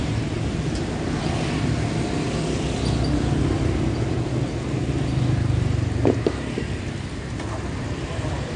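Steady rumble of road traffic, with a couple of light clicks about six and a half seconds in.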